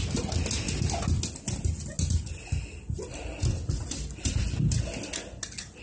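Siamese kitten's paws and claws knocking and scrabbling against a glass door and its screen: an irregular run of soft thumps and sharp clicks, thinning out near the end.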